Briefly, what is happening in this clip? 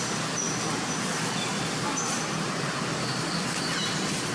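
Outdoor forest ambience.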